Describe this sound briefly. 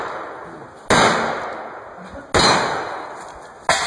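Revolver fired one-handed at a steady pace.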